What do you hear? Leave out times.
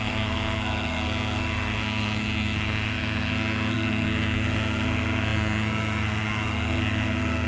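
Tandem paramotor's engine and caged propeller running steadily in flight at an even throttle, a dense hum of many steady tones with no change in pitch.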